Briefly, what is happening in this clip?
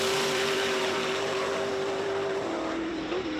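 Two drag-racing cars, one a big-block Chevy II Nova on nitrous, revving on the starting line.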